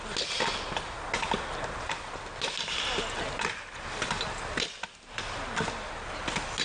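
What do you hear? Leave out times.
Axes chopping underhand into logs from several choppers at once.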